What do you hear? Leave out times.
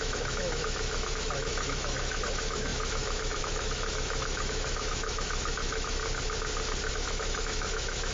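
A 4x4's engine idling steadily with an even, rapid beat.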